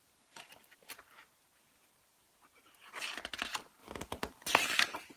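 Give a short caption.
A picture book being handled, its cover opened and pages turned: a few faint clicks.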